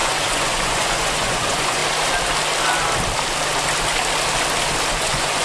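Steady rushing of flowing water, with a faint low hum underneath.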